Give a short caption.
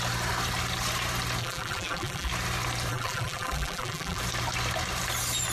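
Breaded onion rings deep-frying in oil heated to about 350 °F: a steady sizzle with many small scattered crackles.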